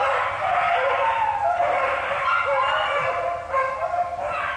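A pack of rabbit hounds baying continuously in overlapping voices as they run a rabbit's trail.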